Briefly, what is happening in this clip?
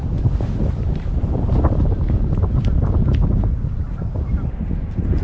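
Wind buffeting the microphone outdoors, an irregular low rumble that swells and dips, strongest late on.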